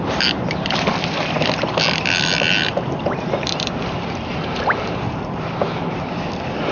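Water lapping against a canoe hull with wind on the microphone, scattered small knocks, and a short hissing rush about two seconds in.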